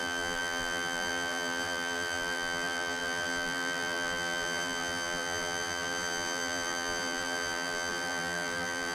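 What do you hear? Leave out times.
Live-tool spindle of a Mazak Quick Turn 10N CNC lathe running at 2500 rpm with a steady high whine and overtones while it mills a slot in the bar end.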